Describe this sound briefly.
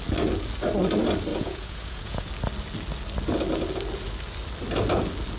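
Chicken, onions and raisins sizzling in a stainless steel pan, with a few sharp clicks and soft knocks as green olives are set in among them.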